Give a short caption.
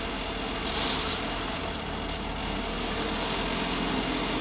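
Aimix concrete mixer pump running loudly.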